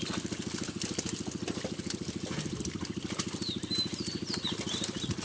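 A small engine running steadily at an even, fast pulse, with a few bird chirps about three and a half seconds in.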